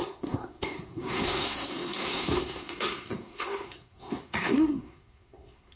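Corrugated cardboard shipping box being torn open by hand: packing tape ripping and the flaps scraping and flexing in a run of irregular rustles, loudest about one and a half to two and a half seconds in.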